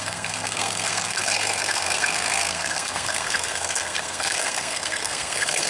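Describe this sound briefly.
A bicycle rolling along an asphalt path: a steady rushing hiss of tyres and moving air, with fast fine clicking from the chain and freewheel.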